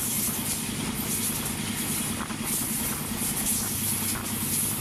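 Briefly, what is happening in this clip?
ZCU-20 (GE U20C) diesel-electric locomotive's engine running steadily under power, heard from aboard the moving train over the rumble and clatter of wheels on rail.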